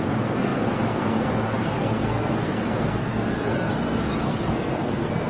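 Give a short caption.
Onboard running sound of a JR East E233 series 0 electric train: a steady rumble of wheels on rail.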